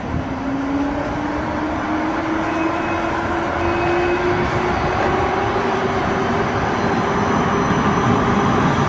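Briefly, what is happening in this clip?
Electric-hauled passenger train pulling out and gathering speed past the platform: coach wheels and bogies rumble louder and louder.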